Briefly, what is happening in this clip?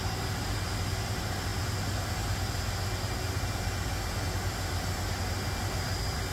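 Boeing 747-400 Freighter's four jet engines running at taxi idle as the aircraft rolls slowly in to its parking stand. The sound is a loud, steady rush with a high whine held on one pitch.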